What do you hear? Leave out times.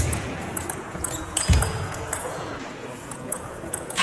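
Table tennis hall sounds.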